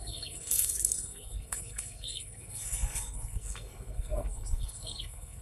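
Birds chirping in short calls over a steady high insect buzz, with a low rumble underneath.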